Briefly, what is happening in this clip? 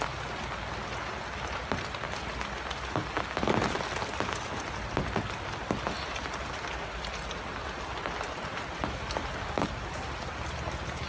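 Steady rain falling, with irregular sharp drips tapping on hard surfaces.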